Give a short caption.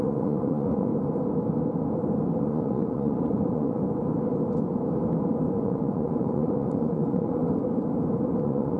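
Steady in-flight cabin noise of an Airbus A320-232 heard from a seat over the wing: the even drone of its IAE V2500 turbofan engines and the airflow over the fuselage, with a steady hum running through it.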